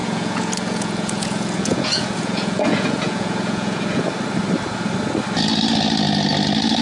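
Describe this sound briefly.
Chainsaw running and cutting through short pieces of firewood, with sharp knocks now and then.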